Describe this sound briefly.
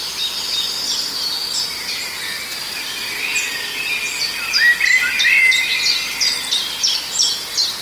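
Several songbirds singing at once in a forest chorus: overlapping varied phrases and glides, with quick runs of high, rapidly repeated notes above them.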